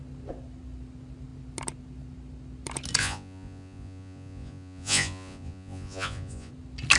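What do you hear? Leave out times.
Hands stretching and kneading fluffy slime, with dense crackling and popping of air bubbles.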